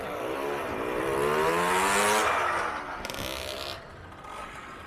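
Vintage moped's small two-stroke engine accelerating as it rides past, its note climbing steadily for about two seconds and then dropping away. A short hiss follows about three seconds in.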